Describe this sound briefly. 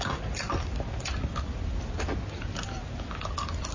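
Hard clear ice being bitten and chewed in the mouth.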